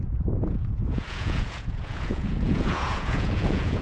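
Wind buffeting the microphone on an exposed mountain summit, a heavy uneven rumble, with a stronger gust of hiss for most of the second half.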